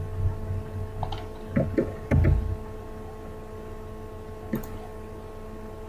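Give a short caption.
Computer keyboard keys struck in scattered groups, some landing as dull thunks, over a steady electrical hum.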